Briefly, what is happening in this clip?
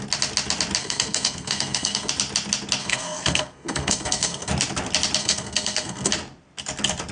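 1945 Olympia Progress portable typewriter typed on at speed.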